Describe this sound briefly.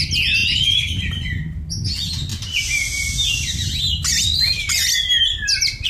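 Oriental magpie-robin singing.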